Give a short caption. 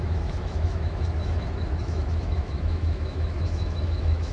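Inside the cab of a 1986 Fleetwood Southwind motorhome on the move: a steady low rumble of engine and road noise.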